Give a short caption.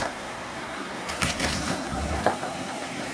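Canister vacuum cleaner running steadily through its bare hose wand while small plastic toys and beads are sucked off a carpet, each one clattering sharply into the nozzle and hose at irregular moments.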